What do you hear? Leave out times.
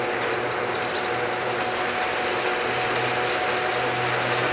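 Vintage electric locomotive FZe 6/6 2002 (ex-MOB DZe 6/6) running slowly with a freight train: a steady hum with a few held tones over the rumble of wheels on rails, slowly growing louder as it approaches.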